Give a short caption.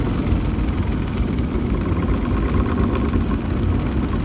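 VHS tape cleaning machine running steadily with a faint hum as it winds a moldy tape past its cleaning cloth.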